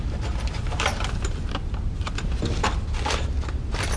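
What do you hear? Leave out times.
Light clinks and rattles of metal hand tools being handled and sorted into a plastic tub, a few sharper clicks scattered through.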